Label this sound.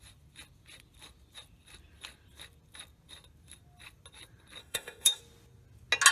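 spindle nut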